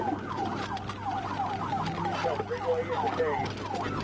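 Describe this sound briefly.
Police car siren in a fast yelp.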